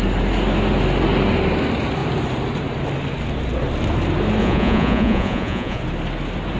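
Street traffic: a steady low rumble of vehicles on the road, with an engine hum swelling about four and a half seconds in.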